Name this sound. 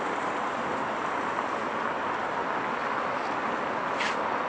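traffic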